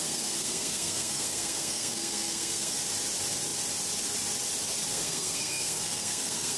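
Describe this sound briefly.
Laser cutting machine running while cutting printed fabric: a steady hiss of moving air with a faint hum.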